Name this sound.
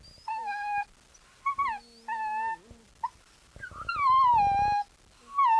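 dog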